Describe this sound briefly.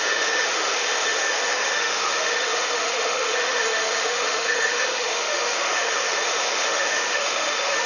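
Handheld hair dryer blowing steadily: an even rush of air with a thin steady whine running through it.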